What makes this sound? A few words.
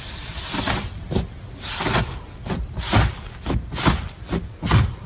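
slime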